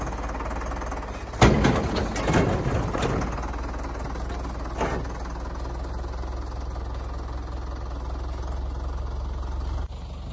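Tractor engine running steadily while it pulls a truck bed off the frame. About one and a half seconds in there is a loud burst of banging and clattering as the bed breaks loose, and one more bang comes about four and a half seconds in. The engine note drops and gets quieter near the end.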